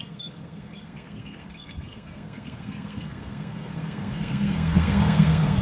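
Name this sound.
motorcycle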